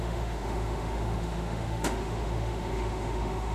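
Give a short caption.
Diesel engines of a tractor and a backhoe loader running.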